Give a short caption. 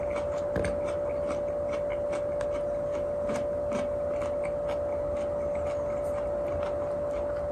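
Close-up chewing of raw okra pods dressed with mayonnaise: many small crunches and wet mouth clicks.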